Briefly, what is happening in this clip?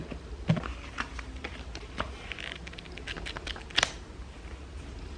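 Hands handling shrink-wrapped paperback books: scattered light taps, clicks and crinkles of plastic wrap and paper.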